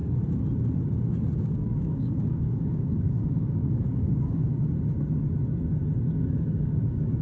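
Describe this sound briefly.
Steady low rumble of a Boeing 737-800's CFM56-7B jet engines and rushing air, heard inside the passenger cabin as the airliner climbs out after takeoff.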